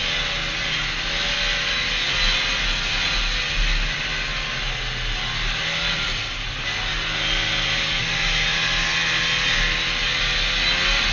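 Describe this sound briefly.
1992 Polaris Indy Lite 340 snowmobile's two-stroke engine running under way, its pitch rising and falling with the throttle, over a steady rushing hiss.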